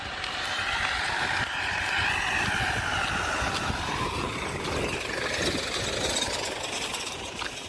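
A motor vehicle passing on the road, its engine and tyre noise rising to a peak about halfway through and then fading away.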